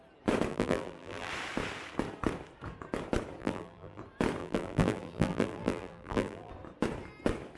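Aerial firework shells bursting in quick succession: sharp bangs about two or three a second, starting half a second in, with a brief hiss around one and a half seconds in.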